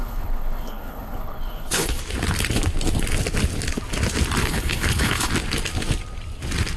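A single sharp shot about one and a half seconds in, then a shot wild turkey gobbler flopping on the ground, its wings beating in a rapid, irregular thrashing for several seconds before easing off near the end.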